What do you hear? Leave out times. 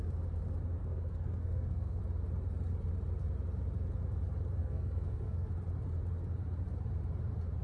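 Car driving along a road.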